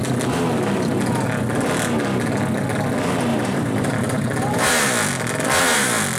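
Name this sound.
motorcycle engine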